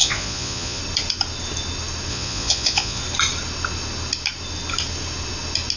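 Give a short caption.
Typing on a smartphone: faint, irregular sharp clicks, mostly in quick runs of two or three taps.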